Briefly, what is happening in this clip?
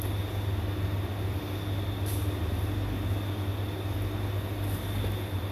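Steady low hum with a faint high whine over it.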